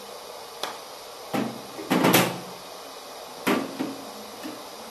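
Several sudden knocks and bumps over a steady hiss, the loudest cluster about two seconds in and another pair about three and a half seconds in.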